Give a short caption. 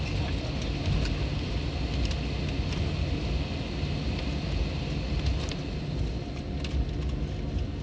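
Cabin noise of an Airbus A320 airliner taxiing: a steady low rumble of the engines at idle, with a faint steady whine and a few sharp clicks and rattles from the cabin.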